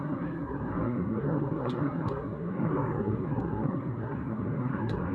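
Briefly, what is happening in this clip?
Steady low rumble of distant engine noise.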